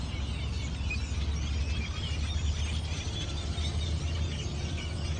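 A large flock of birds calling together at a roost, a dense continuous chatter of many overlapping chirps and squeaks over a steady low rumble.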